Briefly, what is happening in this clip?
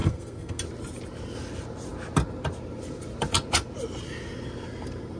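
Sheet-metal cover of an outdoor air-conditioner disconnect box being lifted and handled: a handful of sharp metallic clicks and clacks at uneven intervals over a steady low background rumble.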